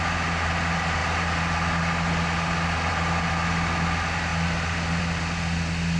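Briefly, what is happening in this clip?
Piper PA-28 Cherokee Warrior's four-cylinder piston engine and propeller droning steadily at full climb power just after takeoff.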